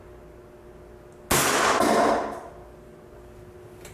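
An FX Ranchero Arrow air-powered arrow shooter firing: one sharp crack about one and a half seconds in, followed half a second later by a second sharp impact that rings out briefly.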